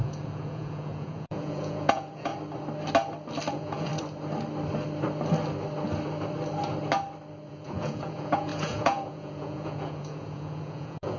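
A silicone spatula scrapes pan drippings from a metal roasting tray into a steel saucepan, with scattered sharp scrapes and knocks of metal on metal, over a steady low hum.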